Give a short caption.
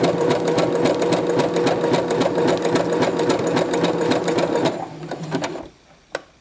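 Electric sewing machine running steadily as it sews a zigzag stitch, its needle strokes even and fast.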